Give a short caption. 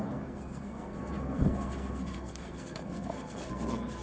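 Scattered metallic clicks and ticks of a ratchet wrench tightening a 10 mm bolt on a hose mount.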